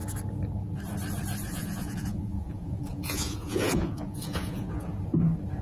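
Paper being handled over a quiet room: a short rustle a little past halfway and a brief light knock shortly before the end.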